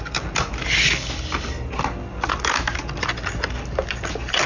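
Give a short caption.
Small plastic and glass nail-product containers being handled on a table: a series of separate sharp clicks and knocks.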